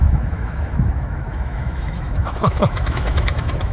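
Two short duck quacks close together about two-thirds of the way in, from spot-billed ducks on the water, over a low steady outdoor rumble.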